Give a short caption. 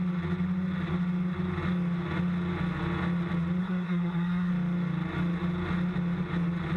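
Steady drone of a small radio-controlled aircraft's motor and propeller, heard from the camera it carries, its pitch wavering slightly now and then.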